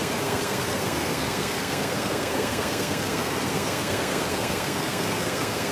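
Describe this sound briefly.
A small rocky forest stream running, a steady even rush of water.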